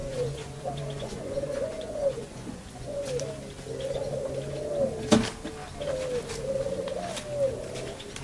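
Budapest feather-footed stork-marked pigeon cooing repeatedly in short, bending calls, with one sharp slap about five seconds in.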